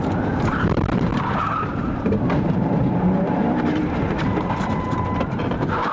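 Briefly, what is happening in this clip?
Police patrol car being driven fast: steady engine and tyre noise.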